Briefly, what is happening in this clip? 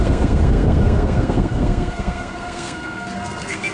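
Wind rumbling on the microphone and road noise during a ride in an open rickshaw, with a faint steady whine underneath.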